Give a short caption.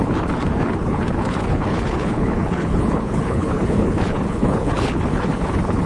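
Loud wind buffeting the microphone at the open door of a moving passenger train, over the train's steady running rumble.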